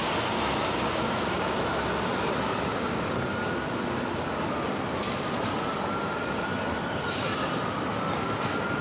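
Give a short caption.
Busy city street traffic with a siren wailing faintly in the distance, its pitch slowly rising and falling.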